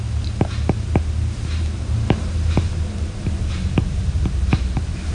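Irregular soft clicks and taps of a stylus on a tablet screen during handwriting, over a faint steady low hum.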